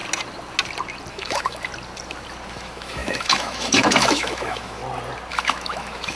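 Water splashing and sloshing as hands handle a king salmon in a landing net at the side of a boat, with a few sharper splashes, the loudest a little past the middle.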